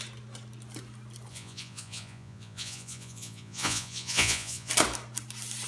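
A picture book being handled: a few quick knocks and page rustles about three and a half seconds in as the book comes down onto a table and a page is turned, over a steady low hum.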